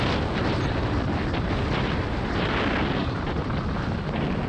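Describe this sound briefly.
Heavy wind buffeting on the on-board camera's microphone as a Santa Cruz Hightower LT downhill mountain bike runs fast over a dry dirt trail, with the rush of tyres on dirt and frequent knocks and rattles from the bike over bumps.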